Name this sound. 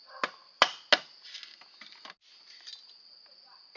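hand saw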